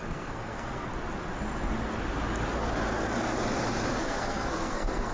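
Street traffic noise with low wind rumble on the microphone; a vehicle passing swells up about three seconds in and fades.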